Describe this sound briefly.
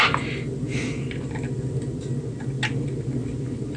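Clear acrylic enclosure panels clicking and tapping against each other as they are handled and pressed into place: a few scattered light clicks.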